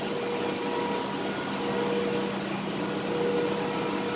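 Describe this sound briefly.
Loud, steady machinery din of a tanker's engine room, with a constant hum holding a few fixed pitches.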